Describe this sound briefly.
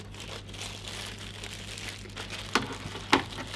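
Clear plastic wrapping crinkling as a keyboard wrist rest is handled and pulled out of its sleeve.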